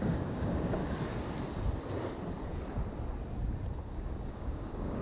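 Ocean surf breaking and washing over shoreline rocks, with wind buffeting the microphone in a steady low rumble.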